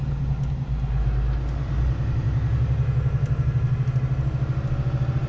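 Diesel engine of a long-haul truck idling steadily with a fast, even low pulse, heard from inside the cab while it warms up.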